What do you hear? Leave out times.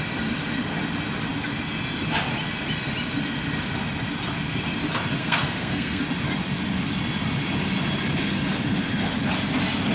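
Freight cars loaded with containers rolling past at close range: a steady rumble of steel wheels on the rails, with occasional clicks as the wheels pass over rail joints.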